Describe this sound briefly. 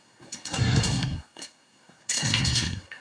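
Small sharp clicks and ticks of pliers twisting copper wire tight around an aluminium tube, broken by four loud, low breaths close to the microphone.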